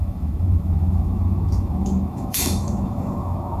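Scissors cutting through a leather tassel strap, with one sharp snip about two and a half seconds in and fainter clicks of the blades before it, over low handling noise.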